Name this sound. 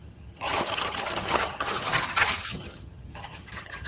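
tissue paper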